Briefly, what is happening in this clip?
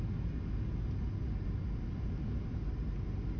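Steady in-cabin noise of a Boeing 737-800 descending on approach, heard from a window seat over the wing. The CFM56-7B turbofans and the airflow make an even, deep noise that stays unchanged throughout.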